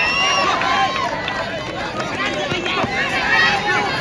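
A crowd of spectators and players shouting and calling out over one another at a kho-kho match, with several high-pitched shouts rising and falling.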